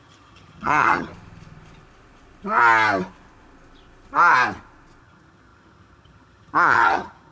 La tigresa Rita se muestra algo celosa cuando alguien visita a su vecino Tipsy, el león, e intenta llamar la atención.